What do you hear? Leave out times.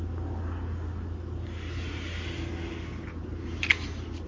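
A steady low hum.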